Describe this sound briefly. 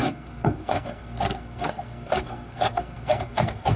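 Cleaver chopping frozen mixed vegetables, and later diced ham, on a wooden cutting board: quick runs of knife knocks on the board.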